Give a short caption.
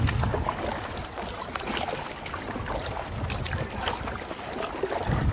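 Canoe paddle splashing through the water, with many small splashes and drips as water falls from the blade.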